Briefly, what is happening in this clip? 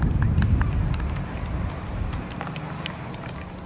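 Field-hockey play heard from the pitch side: many short sharp clacks of hockey sticks hitting the ball, with players' voices calling out faintly.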